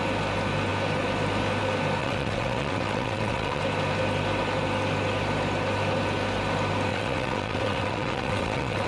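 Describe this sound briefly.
Steady low electrical hum with a faint hiss.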